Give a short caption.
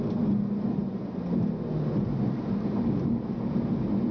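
Car driving at highway speed, heard from inside the cabin.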